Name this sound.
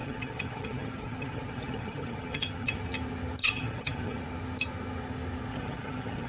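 chopsticks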